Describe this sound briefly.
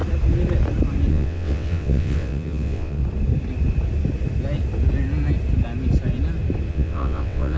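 A vehicle driving on a rough unpaved gravel road, heard from inside the cabin: a steady low road and engine rumble with frequent small knocks and rattles from the bumps, and wind buffeting the microphone at the open window.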